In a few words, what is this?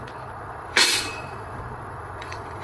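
airsoft gun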